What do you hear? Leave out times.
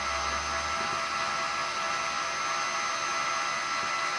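Small electric motor of a SkyRC 1/4-scale RC motorcycle running steadily, drawing about 1.3 amps, with a steady high whine over a whir. The owner takes the fault to be in the control board, which is not regulating the motor and leaves it running flat out.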